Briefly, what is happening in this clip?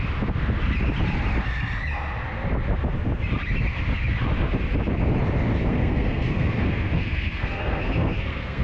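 Go-kart driven at speed, its steady running rumble joined by stretches of tyre squeal through the corners.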